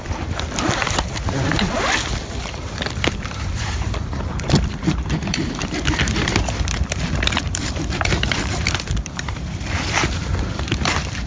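A climber rappelling down a conifer trunk: irregular sharp knocks and scrapes of boots and gear against the bark, with the rustle of branches in between.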